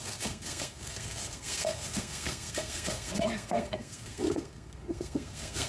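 A pestle pounding sliced chillies in a mortar covered with a plastic bag: a run of irregular knocks, at times two or three a second, loudest around the middle.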